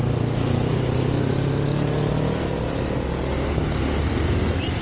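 Motorcycle riding along at steady speed: the engine runs evenly under heavy low rumble of wind and road noise.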